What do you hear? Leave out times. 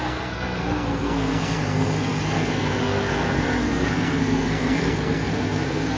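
Several dirt super late model race cars' V8 engines running hard together at racing speed, the engine notes wavering as they lift and accelerate.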